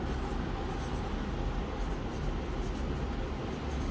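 0.7 mm HB lead of a BIC Shimmers mechanical pencil scratching on paper as words are handwritten, a soft run of short strokes.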